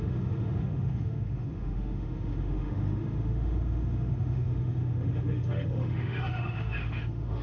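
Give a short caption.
Tractor-trailer's diesel engine heard from inside the cab, running steadily as the truck pulls away and drives on, with a faint high whine that rises and falls.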